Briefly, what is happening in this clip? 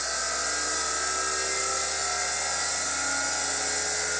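AC electric motor running on a variable-frequency drive (inverter), giving a steady high-pitched electric whine and hum over a hiss.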